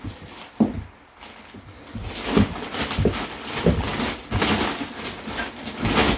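Plastic wrapping rustling and crinkling in irregular bursts as it is pulled by hand off a compressed mattress-in-a-box, with a single knock about half a second in.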